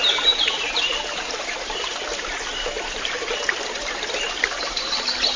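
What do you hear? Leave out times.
Water trickling steadily.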